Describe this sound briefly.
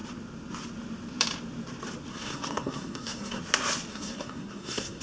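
Soft handling sounds of hand-sewing a book: thread drawn through folded paper signatures and pages rustling.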